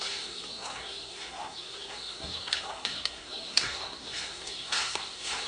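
Light clicks and taps of wires and a hand tool being worked at a plug-in circuit breaker panel. The clicks come about once a second, over a steady faint hum.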